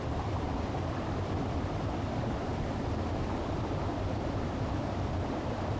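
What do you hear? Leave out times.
A waterfall: water pouring and splashing in a steady, unbroken rush.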